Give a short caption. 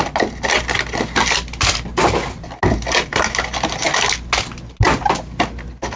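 Plastic wrapping and foil card packs crinkling and crackling in irregular bursts as trading card boxes are unwrapped and opened by hand, with cardboard box handling.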